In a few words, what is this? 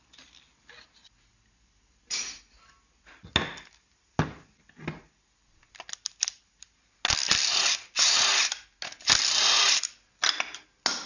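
impact wrench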